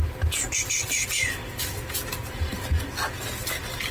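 A round ink-blending tool rubbed and dabbed over a white paper box: a quick run of about five short rubbing strokes in the first second and a half, with a few soft low thumps of the tool and box against the table.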